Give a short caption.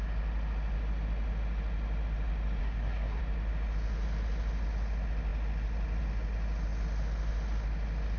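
Tugboat's diesel engine running steadily with a deep, even drone, heard from the tug's own deck as it works under load, towing a container ship off the berth on a line.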